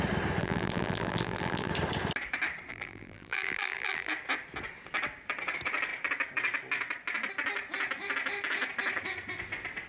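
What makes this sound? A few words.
duck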